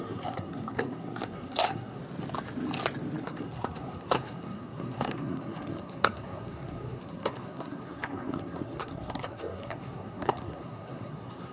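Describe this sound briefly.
German Shepherd chewing and crunching raw chicken feet, with irregular sharp cracks of bone between its teeth.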